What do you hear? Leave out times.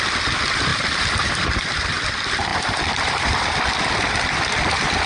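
Speed boat under way: a steady low rumble mixed with rushing water and wind noise.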